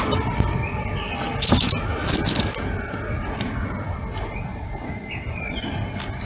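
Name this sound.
soldering iron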